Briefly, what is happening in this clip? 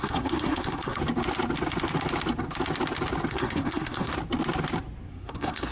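A 1964 Hermes Ambassador manual typewriter being typed on.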